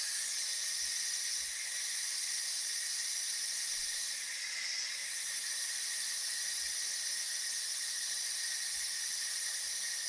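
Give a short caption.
Electric pressure cooker venting steam through its release valve in a quick pressure release after the cooking cycle.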